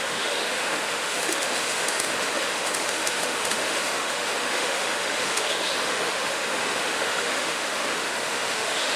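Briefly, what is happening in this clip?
Steady rush of flowing river water, with a few faint high chirps now and then.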